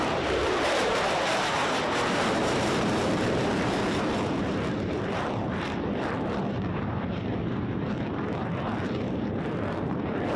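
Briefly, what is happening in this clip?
Loud, continuous jet noise from an F-35A's F135 turbofan as the fighter pulls up into a steep quick climb.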